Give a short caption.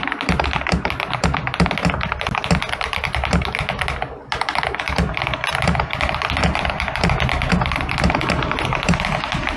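Fast continuous typing on a Tester 68 mechanical keyboard with lubed Akko Rose Red linear switches and tape and foam mods: a dense run of rapid keystrokes.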